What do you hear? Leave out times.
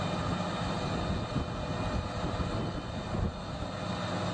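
Heavy rotator tow truck's diesel engine running steadily while the truck works.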